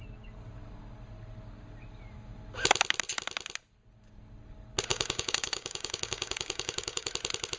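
Airsoft Thompson submachine gun firing full-auto: a rapid rattle of shots about a second long about three seconds in, then a longer burst of about three seconds starting about five seconds in.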